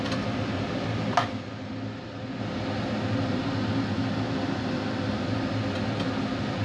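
Steady mechanical hum with a hiss, like a fan or air conditioner running, with one sharp click about a second in.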